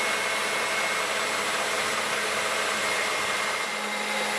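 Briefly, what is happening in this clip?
A Bosch 450 W stand mixer running steadily, its beaters whisking cake batter with cocoa in the bowl.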